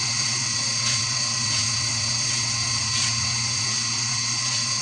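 Steady electrical hum with a high-pitched whine over it, and a few faint ticks.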